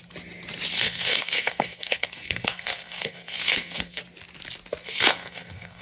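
Foil Pokémon booster pack wrapper being torn open and crinkled: a run of sharp rips and rustling that starts about half a second in.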